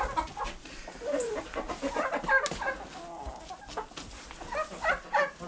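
Domestic hens clucking around the feet, many short calls overlapping, turning into a run of quick, evenly spaced clucks, about three a second, near the end.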